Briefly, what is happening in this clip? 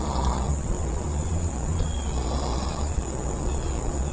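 Steady high-pitched insect chorus.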